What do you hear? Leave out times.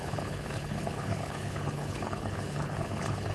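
Mulberries and sugar boiling hard in a pan for mulberry preserve.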